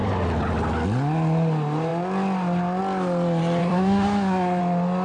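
Off-road kart's engine revving hard as the kart slides around in circles: the revs sag, then climb sharply about a second in and are held high, wavering up and down with the throttle.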